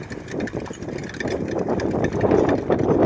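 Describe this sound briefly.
Horse-drawn manure spreader rattling and clattering as its beaters fling heavy wet manure, a dense stream of rapid ticking.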